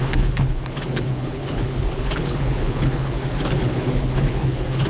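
Steady low drone of a car's engine and tyres on a wet road, heard from inside the cabin, with scattered raindrop taps on the windshield.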